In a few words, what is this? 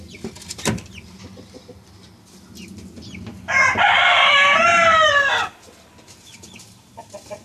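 rooster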